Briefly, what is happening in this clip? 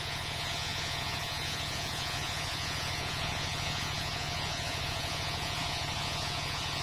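Vertical band sawmill running steadily, with a constant low hum, as a long mahogany log is pushed through the blade.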